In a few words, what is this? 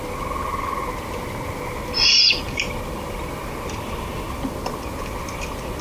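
owl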